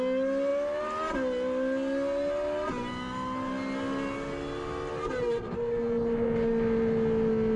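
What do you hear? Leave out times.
Ferrari 458's flat-plane V8 with a Brilliant aftermarket exhaust, heard on board at full throttle.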